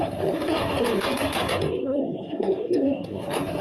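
Domestic pigeons cooing, low and rising and falling, with a few sharp clicks about a second in.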